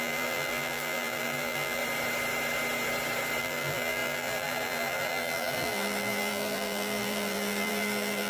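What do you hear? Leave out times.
Steady blowing noise with a thin high whine, as of an air blower running.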